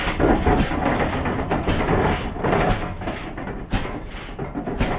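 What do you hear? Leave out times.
Single-cylinder horizontal stationary gas engine with twin flywheels running steadily.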